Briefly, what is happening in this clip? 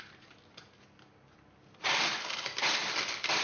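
Roasted pistachios being chopped in a small hand-operated mini chopper.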